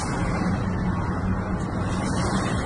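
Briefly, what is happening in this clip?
Steady engine and road drone heard from inside a moving car driving past a column of heavy trucks.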